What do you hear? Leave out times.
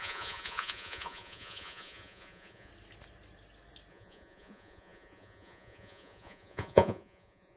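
Hot plum compote poured from a steel pot into a perforated steel strainer.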